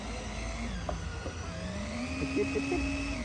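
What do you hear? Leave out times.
Small electric lift motor of a toy RC dump truck whining as it tips the loaded bed up, its pitch dipping and rising as the load changes.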